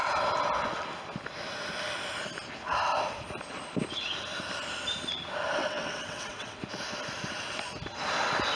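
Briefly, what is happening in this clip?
A person breathing close to the microphone while walking.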